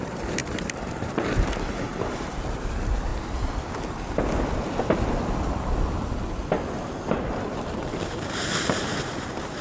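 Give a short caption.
Ground firework fountains spraying sparks with a steady hiss and crackle.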